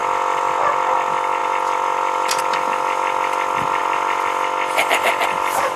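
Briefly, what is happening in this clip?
Air compressor running steadily while a pneumatic nail gun fires into timber.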